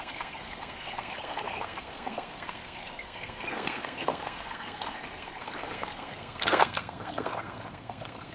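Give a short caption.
Lakeside animal chorus.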